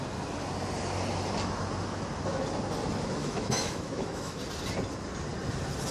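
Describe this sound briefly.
Freight cars rolling slowly past on jointed rail, their wheels clacking over the rail joints with a steady rumble and creak of the loaded cars.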